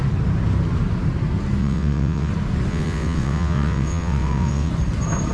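Outdoor street-market ambience: a steady low rumble with a few faint high chirps or squeaks in the second half.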